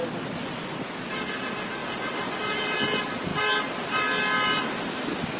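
Heavy rain pouring steadily. A vehicle horn honks several times, starting about a second in and stopping near the end.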